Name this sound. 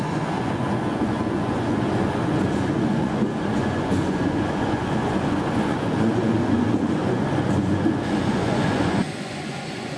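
diesel train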